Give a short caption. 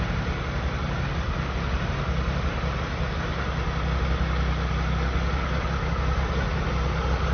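Triumph Tiger 1200 XRT's inline three-cylinder engine idling steadily.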